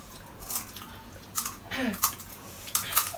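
A few sharp clicks and crunches as crisp pani puri shells are cracked open and filled, with a hand dipping into a steel bowl. A brief voiced sound comes twice, near the middle and later on.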